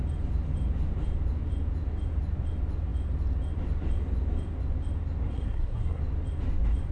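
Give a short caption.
Steady low rumble heard from inside the passenger cabin of an ET122 diesel railcar: its Komatsu SA6D140HE-2 six-cylinder diesel engine and running gear.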